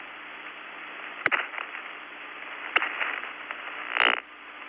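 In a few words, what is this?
radio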